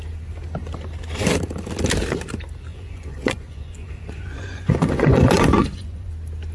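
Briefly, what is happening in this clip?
Handling noise from an angler in a kayak: scattered rustles and knocks against the boat and tackle.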